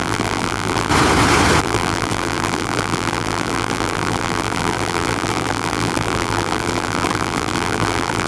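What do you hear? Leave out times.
Rows of vertical water jets in a fountain splashing back into a shallow pool: steady, even splashing with no change in level.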